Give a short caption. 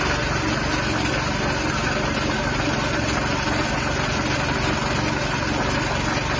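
A 5.5 hp petrol engine running steadily, driving a horizontal screw-type pellet extruder as feed mash is pushed through its die.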